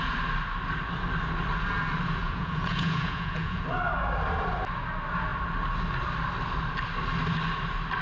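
Ice hockey rink ambience during play: a steady rush of arena noise with distant voices. There is a sharp knock about two and a half seconds in and a falling, sliding sound about three and a half seconds in.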